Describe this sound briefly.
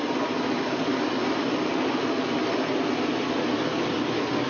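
A large aluminium biryani pot at a hard rolling boil over a burner, giving a steady rushing roar, with a few faint clinks of the metal ladle against the pot as it stirs the rice.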